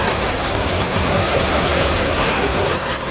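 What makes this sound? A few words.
freight train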